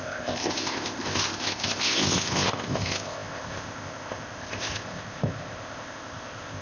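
Plastic mailer packaging rustling and crinkling as the boxed graphics card is handled, loudest about one and a half to two and a half seconds in, followed by a couple of light knocks against the box.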